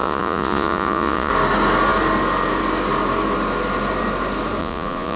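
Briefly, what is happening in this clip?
Diesel engines of asphalt-paving machinery running steadily, with a steady hum.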